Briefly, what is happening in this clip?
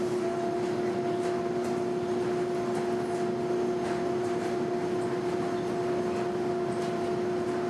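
Speed Queen 125 lb commercial washer-extractor tumbling a load of wet entry mats in its wash cycle: a steady mechanical hum with held tones, mixed with laundry dryers running.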